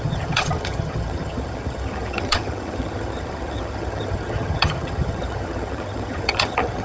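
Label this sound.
hacksaw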